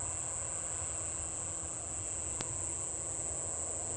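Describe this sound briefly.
Steady shrill chorus of night insects such as crickets, a high hiss that holds unbroken.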